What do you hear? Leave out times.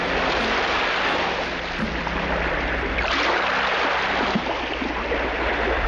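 Water splashing and sloshing in a polar bear pool as polar bears swim, swelling in three surges over a steady wash of noise.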